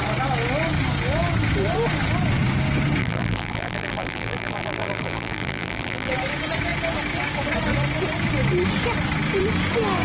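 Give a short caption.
4x4 SUV engine running low and steady as the vehicle crawls through mud.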